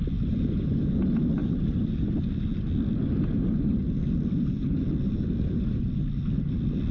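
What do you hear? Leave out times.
Small fishing boat's motor running steadily at trolling speed, with some wind noise on the microphone.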